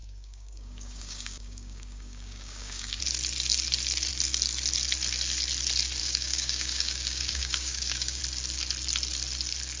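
Food frying in hot oil, a steady sizzle that gets louder about two and a half seconds in, with a faint low hum beneath.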